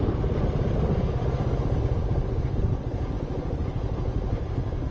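Motorcycle engine running steadily with a dense low rumble, as heard while riding.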